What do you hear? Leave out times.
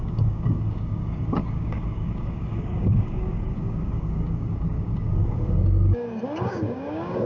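Car driving noise heard inside the cabin from dashcam recordings: a steady low rumble of engine and tyres that changes abruptly several times from one clip to the next.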